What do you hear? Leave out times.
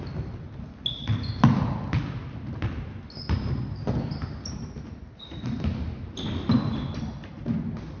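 A basketball being dribbled and bounced on a hardwood gym floor, with rubber-soled sneakers squeaking in short chirps and running footsteps throughout, all echoing in a large gym.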